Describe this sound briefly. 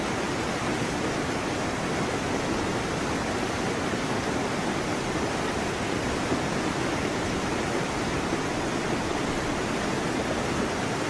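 Steady, unchanging rushing hiss with no separate events.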